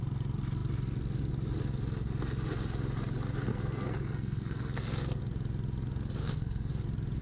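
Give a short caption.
Snowblower engine running steadily at working speed, a constant low drone.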